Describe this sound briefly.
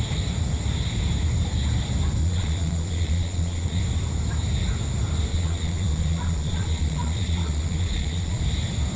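Outdoor evening ambience: insects chirring steadily in high, even bands over a constant low rumble.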